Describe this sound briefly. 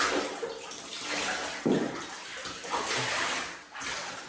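Bathwater splashing and pouring in a bathtub as a yellow Labrador puppy is rinsed with water scooped and poured from a cup, in a run of uneven splashes.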